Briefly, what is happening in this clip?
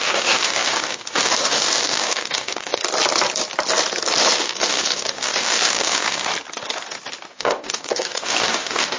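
Thin clear plastic packaging bag crinkling and tearing as it is slit with a hobby knife and pulled off by hand.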